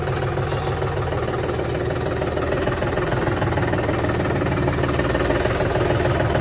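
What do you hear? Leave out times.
John Deere tractor's diesel engine running steadily at low revs, heard from the driver's seat as the tractor moves off slowly.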